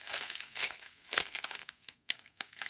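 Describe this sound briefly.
Small clear plastic bags of diamond-painting drills crinkling as they are handled and turned over one after another, in irregular bursts.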